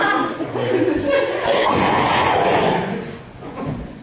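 A voice finishing a line and laughing, then a louder spell of laughter a little under two seconds in that fades away before the end.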